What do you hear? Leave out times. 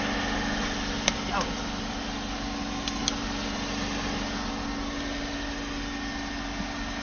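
A steady low mechanical hum with two held tones.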